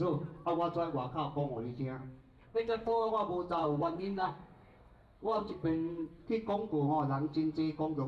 白沙屯, 苗栗縣通霄鎮 - promoted products
Temporary marketplace, promoted products
Miaoli County, Tongxiao Township, March 2017